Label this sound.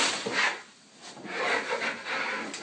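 ceiling scraper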